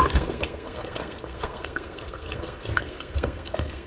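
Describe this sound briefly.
A spatula stirring grated tomato and onion into beef and cow skin cooking in a metal pot: soft, wet stirring sounds with a few light knocks of the spatula against the pot.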